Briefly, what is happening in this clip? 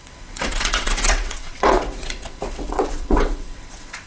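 A deck of tarot cards shuffled by hand: two bouts of rustling, snapping card noise with a few sharp taps between them.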